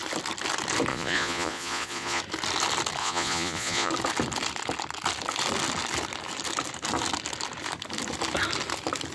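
Clear plastic bag crinkling and crackling continuously as hands pull and work at it to get it open.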